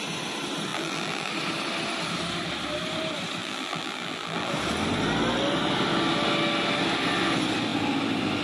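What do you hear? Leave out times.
Massey Ferguson 385 tractor's four-cylinder diesel engine running under load, pulling a loaded sand trolley.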